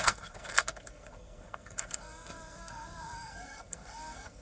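Sony HDR-FX7 camcorder's MiniDV tape mechanism: sharp clicks as the cassette is pushed in and the compartment shut, then the loading motor whirs with a wavering whine for about two seconds as it draws the tape in. The owner finds the mechanism sounds labored when retracting the tape.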